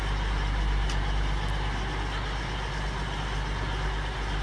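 Diesel train engines idling steadily with a low rumble and hum. A sharp click about a second in.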